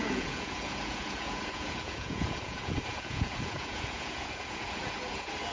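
Canon imagePROGRAF TM-5200 large-format printer initializing after power-on: a steady mechanical hum with a few low knocks and rumbles from its mechanism near the middle, the loudest a little before three and a half seconds in.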